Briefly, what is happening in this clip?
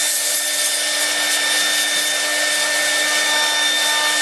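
CNC router spindle running steadily with a constant high whine over a hiss, machining a 3D relief carving in a wood panel.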